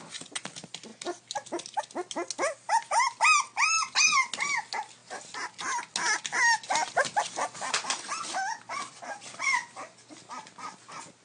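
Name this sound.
puppy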